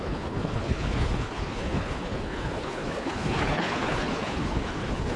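Wind buffeting the microphone over the wash of surf breaking on a sandy beach, with a wave's hiss swelling louder a little past the middle.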